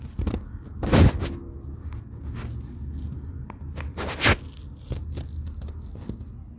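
Sporadic sharp clicks and light rustling, with the loudest click about a second in and another about four seconds in.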